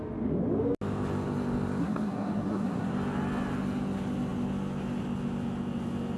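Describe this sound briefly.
Motorcycle engines heard from onboard cameras across several spliced clips, the sound changing abruptly at each cut.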